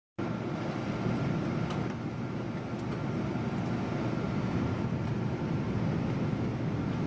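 Airliner cabin noise in flight: the steady, even rush of engines and airflow, with a faint steady tone in it. It starts after a split-second gap.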